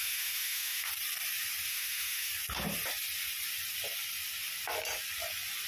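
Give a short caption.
Onion, tomato and brinjal sizzling as they fry in oil in a kadai over a gas flame, with a few short knocks of a utensil against the pan.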